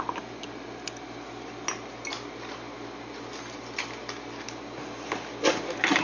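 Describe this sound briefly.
Small metal tools clicking and scraping against a lock's retaining clip as it is pried at: scattered light metallic taps.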